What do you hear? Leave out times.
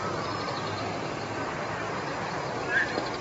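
Outdoor ambience: many short bird calls and chirps scattered over a steady background hiss, a few calls louder than the rest.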